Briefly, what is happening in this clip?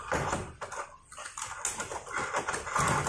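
A small screwdriver turning loose screws out of a laptop's plastic base, giving quick irregular clicks and light scraping.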